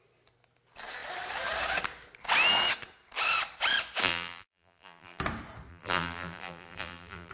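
Cordless drill driving screws into softwood, starting about half a second in and then running in a series of short bursts.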